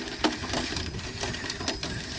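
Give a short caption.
Small electric motor and gearbox of a toy RC car whirring, with many small clicks and crunches of gravel under its wheels.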